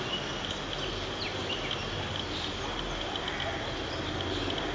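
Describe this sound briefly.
Outdoor woodland ambience: insects trilling steadily in a high, finely pulsed band over a soft hiss, with a few faint bird chirps.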